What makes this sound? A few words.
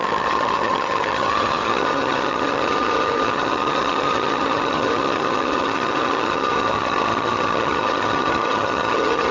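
model plane motor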